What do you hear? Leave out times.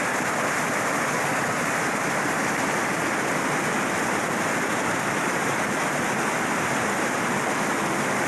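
A shallow forest creek rushing over flat rock into small rapids and white water: a steady, unbroken rushing of water.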